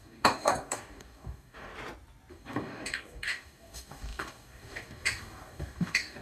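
Drinking glasses knocked and set down on a kitchen counter, with the loudest knock about half a second in, followed by scattered clinks and footsteps as the glasses are carried off.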